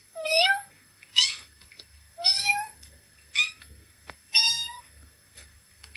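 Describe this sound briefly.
Black cat meowing repeatedly up at its owner.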